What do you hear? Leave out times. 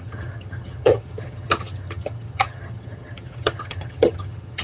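A hand mixing a wet spice paste and rubbing it into raw fish slices in a plastic bowl.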